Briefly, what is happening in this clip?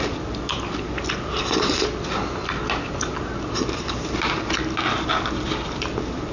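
A person chewing and crunching Apple Cinnamon Cheerios in milk, with short clicks of a spoon against a plastic bowl now and then.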